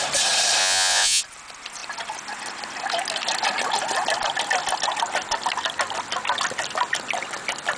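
Water poured from a plastic bottle into a stainless steel kettle. It starts as a loud, steady rushing stream that cuts off sharply about a second in, then goes on as an irregular splashing, spattering trickle into the water in the pot.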